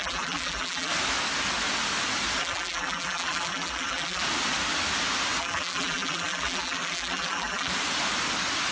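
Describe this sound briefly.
Rainwater runoff rushing down a stepped street after heavy rain, like a small waterfall.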